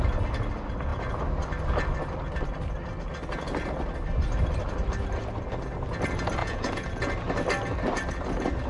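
E-bike being ridden over a rough dirt trail: the bike clicks and rattles over the bumps, over a steady low rumble.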